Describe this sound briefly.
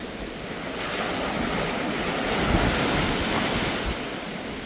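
Sea surf washing up a sandy beach.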